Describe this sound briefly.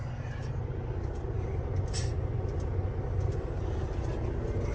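Caterpillar 6NZ inline-six diesel of a 2005 Kenworth T600 running, heard from inside the cab.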